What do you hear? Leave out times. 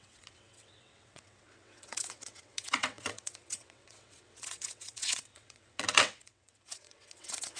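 Foil wrapper of a Panini Select soccer trading card pack being torn open and crinkled by hand.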